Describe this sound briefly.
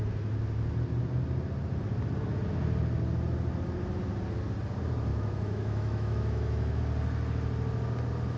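Cummins L9N natural-gas engine and ZF EcoLife automatic transmission of a 2019 New Flyer XN40 transit bus, heard from inside the cabin, pulling away and accelerating. A whine rises in pitch several times as the bus gathers speed.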